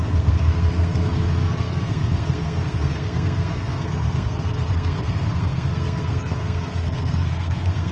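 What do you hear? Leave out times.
OO gauge model freight train of container wagons running along the layout's track.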